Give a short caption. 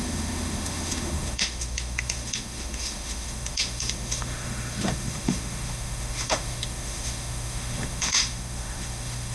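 Scattered clicks, scrapes and rattles of hands working a wall-mounted thermostat and its wiring.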